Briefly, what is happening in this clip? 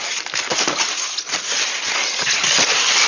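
Packaging crinkling and rustling as new headlight assemblies are unwrapped and lifted out of their box, with a few small knocks.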